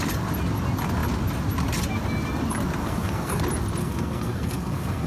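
Children's miniature amusement-park train running along its track: a steady low rumble with a few scattered clicks.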